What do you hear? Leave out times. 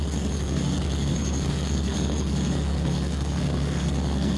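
Torpedo boat's three CRM 18DSS diesel engines running flat out, a loud steady drone, with rushing water and wind over the deck.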